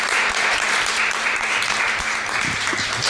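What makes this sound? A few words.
applause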